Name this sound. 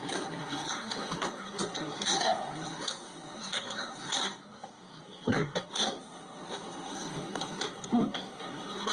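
metal clicks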